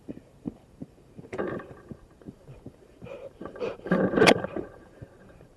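Knocks and muffled thumps close to a small action camera's microphone, the loudest burst about four seconds in as a person comes right up against the camera, with a sharp crack in the middle of it.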